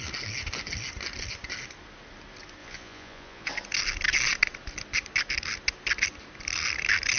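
Crinkly plastic wrapper of a piece of candy being squeezed and rubbed between the fingers right at the microphone, a dense crackle of fine clicks. It goes quieter for a moment about one and a half seconds in, then comes back louder from about three and a half seconds in.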